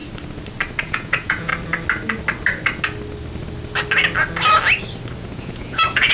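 Cockatiel chattering: a rising whistled note at the start, then a run of short clicks and chirps, and two busier bursts of chirps with rising whistles in the middle and near the end.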